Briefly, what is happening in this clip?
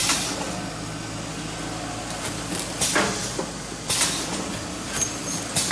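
Automatic heat-shrink film packaging machine running.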